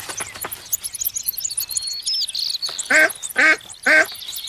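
A duck quacks three times in quick succession about three seconds in, over constant high bird twittering.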